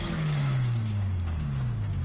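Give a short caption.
In-car sound of a folk race car's engine.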